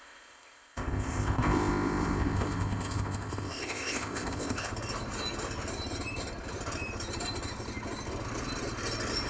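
Motorcycle engine running steadily while the bike rides a rough dirt road, heard close up from a camera on the bike. It starts abruptly about half a second in, after a near-quiet moment.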